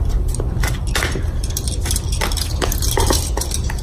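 Tarot cards being shuffled and handled: soft, irregular clicks and snaps of card stock, about seven in all, over a faint steady low hum.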